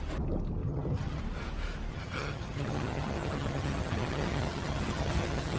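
Muffled underwater rushing and bubbling, opening out about a second in into the loud, steady roar of churning white-water rapids below a waterfall, with a deep rumble underneath.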